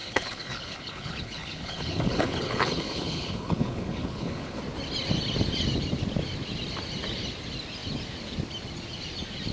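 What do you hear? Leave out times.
Skateboard wheels rolling over rough concrete in several runs.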